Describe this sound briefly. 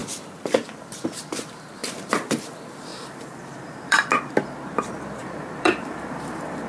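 Large plastic chess pieces being picked up and set down on a roll-out mat on patio decking, mixed with slipper footsteps: a string of light clicks and knocks.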